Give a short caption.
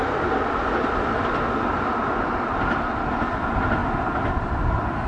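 Two coupled Pesa Elf 2 (22WEd) electric multiple units passing.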